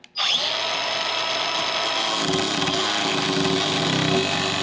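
Angle grinder grinding on a steel transmission kickdown band. It starts abruptly about half a second in and runs steadily, with a lower-pitched hum joining about halfway through as the disc bites.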